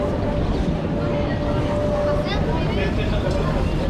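Indistinct chatter of passers-by in a busy pedestrian plaza over a steady background hum, with no clear words.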